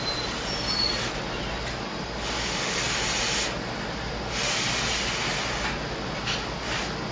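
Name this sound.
noodle slurping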